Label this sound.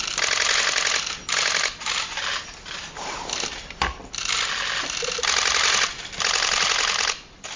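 camera shutter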